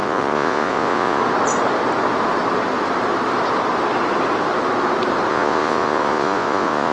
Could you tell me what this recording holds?
Soundscapes > Nature
Autumn field recording in a location where two different cultures merge. The sounds of resident birdsong, the sound of falling leaves, the occasional dog barking, and the occasional car passing by. Tascam DR05